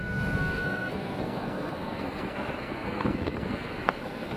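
Steady road and engine noise of a car driving along a road, heard from inside the cabin. A thin, high steady tone stops about a second in.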